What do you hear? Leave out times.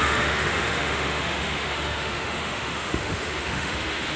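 Diesel city buses pulling away past at close range.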